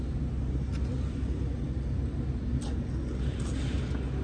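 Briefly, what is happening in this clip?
Steady low rumble with a few faint clicks over it.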